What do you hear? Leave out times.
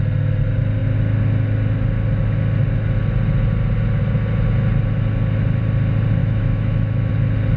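Tow boat's engine running at a steady cruising speed, a low drone that holds one pitch throughout, with water rushing in the churning wake behind the stern.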